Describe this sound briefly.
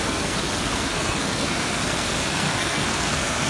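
Waterfall in flood spate, muddy forest runoff after heavy rain pouring over its tiers with a steady rush of water.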